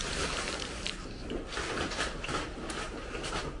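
Paper burger wrapper crinkling in the hands while a burger is bitten into and chewed, with a string of soft, irregular crackles and rustles.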